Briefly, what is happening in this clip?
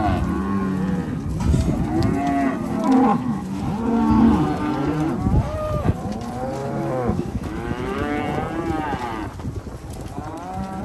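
Hereford cows and calves bawling, many calls overlapping one after another.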